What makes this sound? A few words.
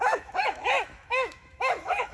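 dog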